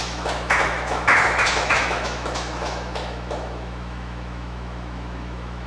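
A small group of mourners applauding with scattered hand claps, which die away about three and a half seconds in.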